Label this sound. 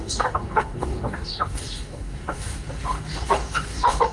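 chicken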